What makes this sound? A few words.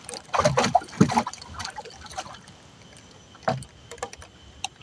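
water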